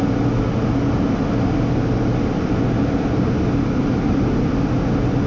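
Steady in-flight cockpit noise of a Hawker 800XP business jet: a constant rush of airflow and engine drone with a low steady hum underneath, unchanging throughout.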